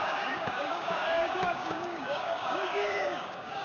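Large arena crowd shouting and chanting during a fight, in drawn-out calls that rise and fall in pitch. The level dips briefly near the end.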